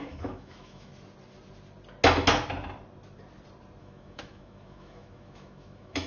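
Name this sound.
kitchen utensils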